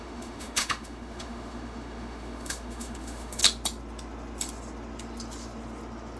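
A handful of sharp plastic clicks and snaps as a 3D-printed articulated lizard is pulled off a textured steel print bed, its jointed segments clacking against each other; the loudest snap comes about three seconds in. A steady hum runs underneath.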